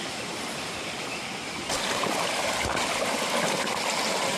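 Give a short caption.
Stream water running and trickling over rocks.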